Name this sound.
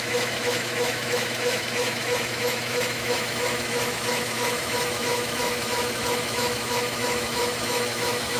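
lathe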